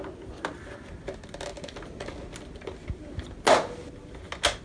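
Hard plastic Nerf blaster parts being handled with small clicks, then two sharp snaps about a second apart, the first the louder, as an attachment is clicked into place on the blaster.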